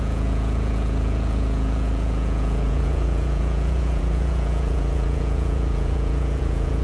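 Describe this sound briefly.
Small engine of a Mokai motorized kayak running under way.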